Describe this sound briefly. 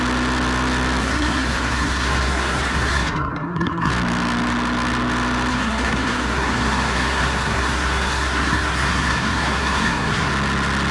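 A motor vehicle's engine running at road speed under wind and road noise.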